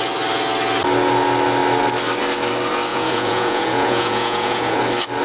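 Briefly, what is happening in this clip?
Small benchtop wood lathe running while a hand-held turning tool cuts the spinning wooden screwdriver handle: a steady scraping cut over the machine's steady hum.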